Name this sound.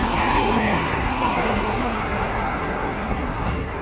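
engine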